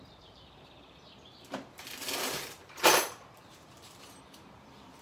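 Hands rummaging among small chainsaw parts: a faint click, about a second of rustling two seconds in, then a louder, sharp rustle just after three seconds.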